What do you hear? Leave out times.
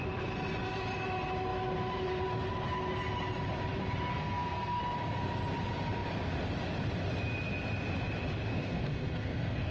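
Freight train of open-top gondola cars rolling steadily past: a loud, continuous rumble and rattle of steel wheels on rail. Long, steady squealing tones from the wheels come and go over it.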